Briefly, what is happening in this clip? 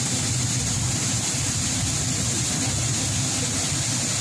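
A steady machine hum with a hiss over it.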